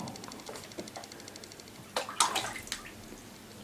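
Water splashing in a bathtub as a cat swims, with a short louder burst of splashing about two seconds in.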